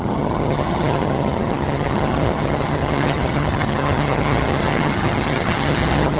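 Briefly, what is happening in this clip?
Rushing whitewater of a river rapid close around a kayak, with wind buffeting the microphone and the splash of paddle strokes as the kayak is paddled hard upstream against the current.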